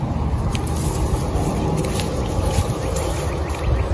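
Steady low rumble, with faint rustling and small ticks of weeds being pulled up by hand.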